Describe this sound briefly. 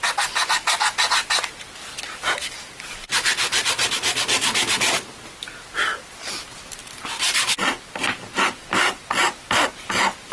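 Hand file scraping back and forth across small wooden pieces, in runs of quick, even strokes broken by short pauses.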